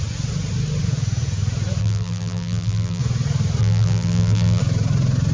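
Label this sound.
engine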